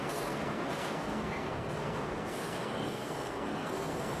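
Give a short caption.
R32 subway cars rolling past along the platform as the train pulls in: a loud, steady rumble of steel wheels on rail.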